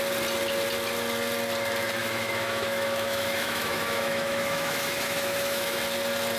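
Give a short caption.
Hoover Purepower bagged upright vacuum cleaner running on a tiled hard floor: a steady motor whine, with the brush roll scratching and scraping on the tiles and grit rattling up the nozzle.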